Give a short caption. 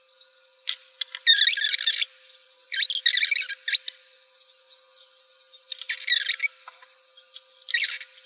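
Short, scratchy, high-pitched bursts of a makeup brush sweeping over the eyelid and palette, played back sped up so they come out as squeaky chirps.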